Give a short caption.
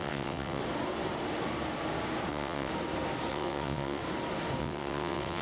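Construction machinery on a building site, a piling rig and an excavator, running steadily, with a faint steady whine above the engine noise.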